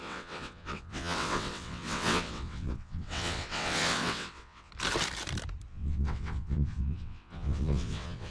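Plastic food packaging crinkling and rustling in irregular bursts as a hand rummages through a wheelie bin full of discarded groceries.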